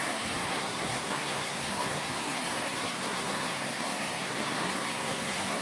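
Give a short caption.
Steady rush of a small woodland waterfall and stream cascades running high after heavy rain, water pouring over rocks.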